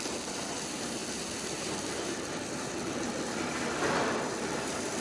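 Two robotic arc-welding torches welding a steel scaffolding plank frame: a steady hissing noise of the welding arcs, a little louder about three and a half seconds in.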